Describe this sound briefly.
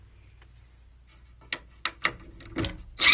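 DeWalt cordless drill/driver driving pocket-hole screws into a wooden brace.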